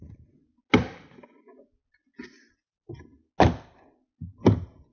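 Plastic clips of a Rivian R1S's top frunk trim panel popping loose as the panel is lifted from the body: a string of sharp pops and knocks, three of them loud, about a second in, past three and a half seconds and near the end, with fainter ones between.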